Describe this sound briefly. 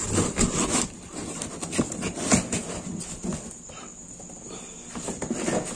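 Irregular knocks, clicks and rustles of hands handling a break-barrel-style airgun and its cardboard box, with a thin steady high-pitched whine in the background.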